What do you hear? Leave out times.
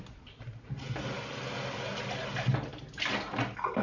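Kitchen tap running into a sink while a ceramic mug is rinsed.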